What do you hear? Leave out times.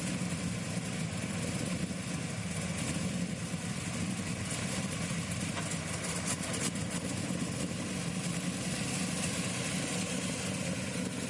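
Chevelle SS's V8 engine running with a steady low rumble. In the last part of the sound its pitch shifts up and down in steps.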